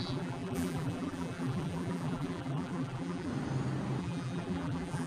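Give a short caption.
An R62A subway train on the (6) local pulling into the station and slowing to a stop, its wheels rumbling on the rails over a steady low hum.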